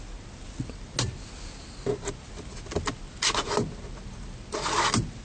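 Sharp plastic clicks of a 2012 Hyundai Avante's overhead map-light switch being pressed, a series of separate clicks with the loudest at the very start and about a second in. A short rustle of interior trim being handled comes near the end.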